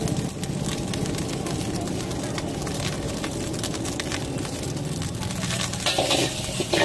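Metal ladle scraping and clattering against an iron wok as rice is stir-fried, over a steady low background. The clatter grows louder and busier about five and a half seconds in as the stirring picks up.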